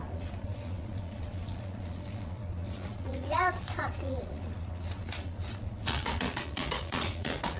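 Bubble wrap popping: a quick run of sharp pops, several a second, starting about six seconds in. Before that only a low steady hum with a few faint clicks.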